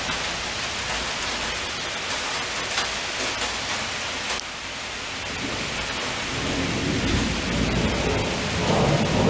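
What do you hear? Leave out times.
Thunderstorm: steady heavy rain hissing.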